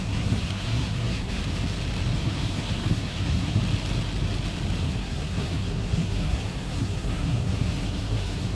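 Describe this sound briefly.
Heavy rain falling on a moving car's windscreen and body, heard from inside the cabin, with a steady low rumble of the car on the wet road beneath it. The hiss of the downpour holds steady without a break.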